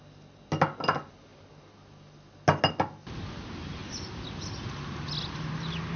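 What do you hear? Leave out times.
Kitchen work sounds: light clinks of dishes and two sharp knocks.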